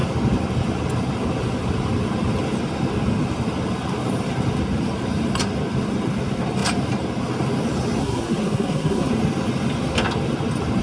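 JCB 3DX backhoe loader's diesel engine running steadily under load while the backhoe digs and swings, with a few sharp knocks about five and a half, six and a half and nine and a half seconds in.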